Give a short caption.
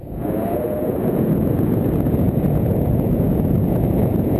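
Loud wind rushing over the microphone of a tandem paraglider's selfie-stick camera, airflow from the glider's banking descent.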